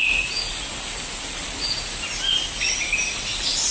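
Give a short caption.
Forest ambience: birds chirping over a steady background hiss.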